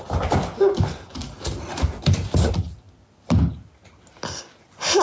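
Irregular taps and knocks close to the microphone as a toddler walks up to it and handles things beside it, with one sharper knock about three and a half seconds in.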